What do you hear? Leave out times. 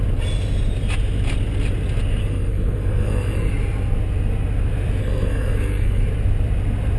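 The 2002 Mustang GT's 4.6-litre V8, fitted with long-tube headers and a straight-piped exhaust, idling steadily as a low rumble heard from inside the cabin.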